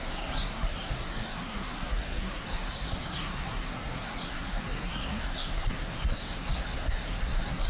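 Forest ambience: a steady rushing background with birds giving scattered short, high chirps. Near the end it cuts off abruptly to a much quieter room tone.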